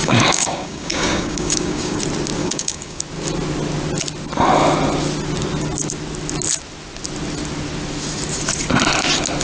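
Duct tape being stretched tight around a plastic knife sheath and ferro rod and pressed down by fingers: short scratchy rubbing sounds with a few sharp small clicks.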